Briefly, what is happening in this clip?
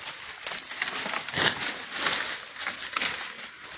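Dry leaf litter and twigs crunching and crackling underfoot, in irregular snaps and rustles.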